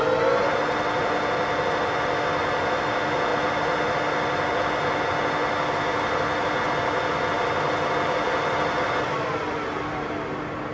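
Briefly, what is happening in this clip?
Baoji CS6250B lathe running with its headstock gears whining.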